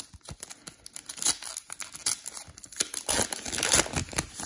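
Foil wrapper of a 2020 Panini Select trading card pack crinkling in the hands and being torn open: a run of sharp crackles that grows denser in the second half.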